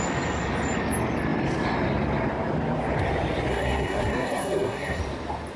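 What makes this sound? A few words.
traffic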